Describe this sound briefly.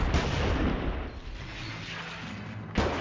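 Rapid gunfire from a film soundtrack.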